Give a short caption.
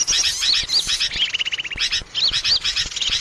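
Bird-lure recording: a dense chorus of many small songbirds chirping, whistling and calling over one another almost without pause, busy like a bird market.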